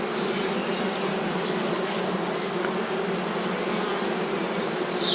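Honey bees humming steadily on a comb frame lifted out of an open hive: the even buzz of many bees.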